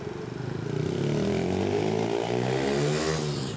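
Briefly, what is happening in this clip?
A motor vehicle passing close by on the street.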